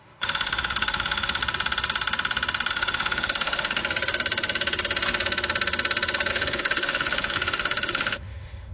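Belt-driven roughing vacuum pump and its electric motor running with a loud, rapid knocking rattle and a steady high whine; it stops abruptly near the end. The knock is the sign of a damaged pump, which the owner finds was wrecked in shipping.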